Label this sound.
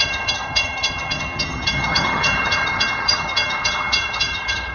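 crossing bell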